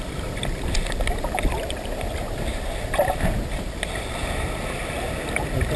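Muffled underwater ambience heard just below the surface of shallow sea water: a faint, steady low rumble of moving water with a few faint scattered ticks.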